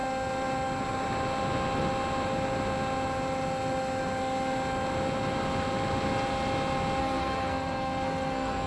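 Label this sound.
RC plane motor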